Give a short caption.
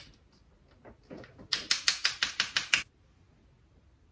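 Scattered faint taps.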